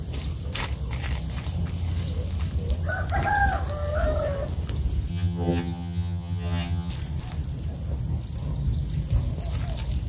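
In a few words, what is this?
rooster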